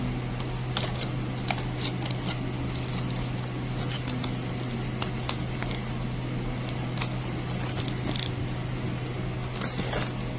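Small clicks and soft rustles of hands handling the plastic-bag flower stem, leaves and thin wire, over a steady low hum. A longer crinkling rustle comes near the end.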